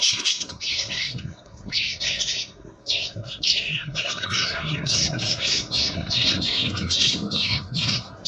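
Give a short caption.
A flock of budgerigars chattering and squawking in rapid, overlapping high-pitched calls.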